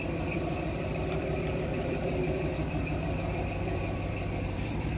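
Chevrolet 496 big-block V8 (a 454 with a stroker kit) in a 1975 K5 Blazer idling steadily, warmed up with its thermostat open.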